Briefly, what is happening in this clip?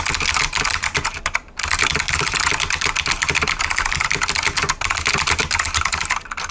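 Fast typing on a KBParadise V80 mechanical keyboard with Matias Click switches (clicky Alps clones) and ABS keycaps: a dense run of sharp key clicks.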